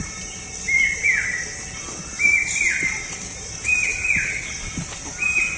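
A bird calling a repeated two-note phrase five times, about every one and a half seconds: each phrase a short level note followed by a downward-slurred one. A steady high hiss runs underneath.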